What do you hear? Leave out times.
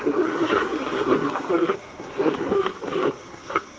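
A cow being hand-milked: jets of milk squirting in quick, repeated spurts into a plastic jerrycan as the teats are squeezed.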